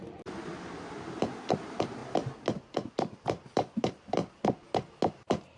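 A quick, even run of about fifteen sharp knocks, about three and a half a second, that stops suddenly.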